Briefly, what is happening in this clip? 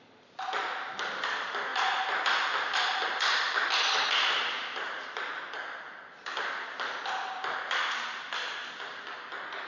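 Table tennis ball clicking back and forth off paddles and table in rallies.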